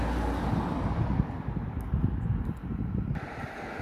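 Wind buffeting the microphone outdoors, an irregular low rumble with no speech over it.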